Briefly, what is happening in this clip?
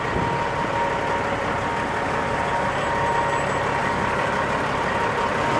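Heavy diesel engines of a crane and semi trucks running steadily.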